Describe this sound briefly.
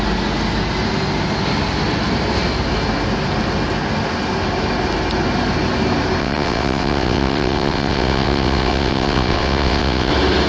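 Class 66 diesel locomotive 66092 approaching along a station platform, its EMD two-stroke V12 diesel engine running with a steady sound that grows gradually louder as it nears.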